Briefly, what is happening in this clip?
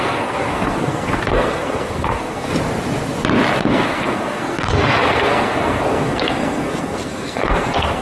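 Aerial firework shells bursting: a string of sharp booms.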